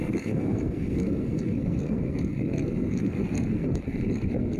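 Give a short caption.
Wind and road rumble on the microphone of a handlebar-mounted camera while a bicycle is ridden.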